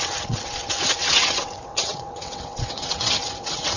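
Clear plastic bag crinkling and rustling in irregular bursts as it is handled and unwrapped from a guitar effects pedal. A faint steady high tone runs underneath.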